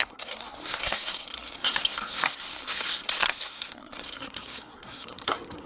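Thin plastic bag crinkling and rustling as it is crumpled by hand, densest in the first half. There are a couple of sharp knocks, one early and one near the end.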